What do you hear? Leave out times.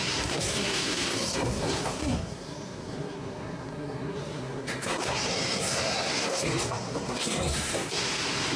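Passenger doors of a Saltsjöbanan C10-class electric railcar sliding shut.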